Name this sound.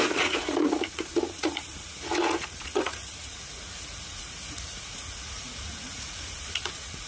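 jar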